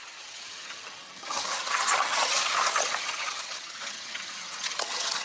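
A van rolling in slowly over a gravel lot: a low engine hum under the crunch and crackle of tyres on loose gravel, loudest between about one and a half and three and a half seconds in, then settling as it stops.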